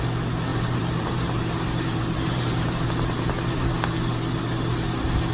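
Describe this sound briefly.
Steady low hum with a faint, even hiss above it.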